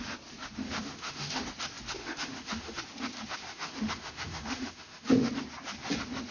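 A hand rubbing and scratching a horse's thick winter coat in quick repeated strokes, about four a second, the hair rustling close to the microphone, with one louder stroke about five seconds in.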